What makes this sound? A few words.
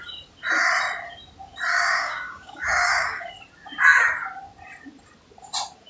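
bird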